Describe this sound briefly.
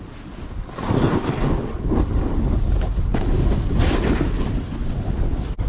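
Snowboard sliding down a groomed slope: the board's base and edges hissing and scraping over the snow in surges as it carves, under a steady rumble of wind on the microphone.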